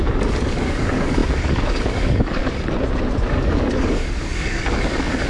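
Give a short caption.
Wind rushing over the camera microphone on a fast mountain bike descent, with tyre noise and the bike clattering over rough ground in many short knocks.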